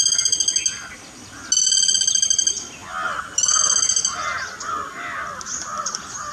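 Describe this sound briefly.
Greater flameback calling.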